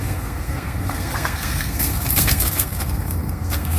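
A few short splashes and knocks as a landing net is worked through the shallow water to scoop up a hooked fish, over a low steady rumble.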